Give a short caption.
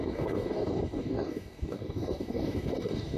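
Gusty wind buffeting a phone's microphone outdoors, with indistinct voices of people nearby.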